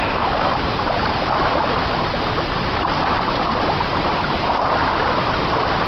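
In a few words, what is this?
lake waves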